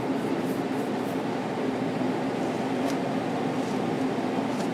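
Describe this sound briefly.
Steady mechanical hum of room ventilation with a constant low drone.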